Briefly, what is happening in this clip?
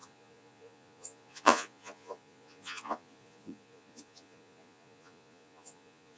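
Computer mouse clicking, a dozen or so short sharp clicks spaced unevenly.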